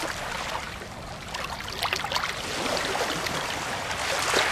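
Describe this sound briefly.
Ocean surf.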